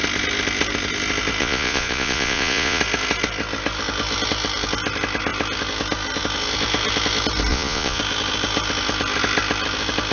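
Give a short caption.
Paramotor trike's Vittorazi Moster single-cylinder two-stroke engine running steadily on the ground.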